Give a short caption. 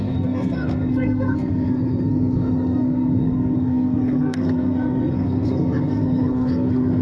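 Jet airliner cabin noise during the climb after takeoff: a steady engine drone with a constant hum, heard from inside the cabin over the wing.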